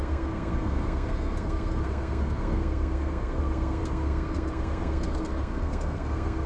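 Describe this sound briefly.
Snowcat's diesel engine running steadily as the machine drives over a groomed ski slope, heard from inside the cab as a constant low drone with a steady hum.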